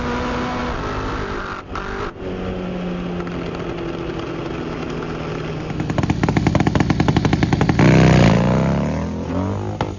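Drag-racing motorcycle engines at full throttle: first a Top Fuel motorcycle heard from onboard, a steady engine note under a rush of noise. From about halfway through comes a rapid, even pulsing engine note, as a turbocharged Harley-Davidson bagger revs and launches off the line; it is loudest near the end, then falls away.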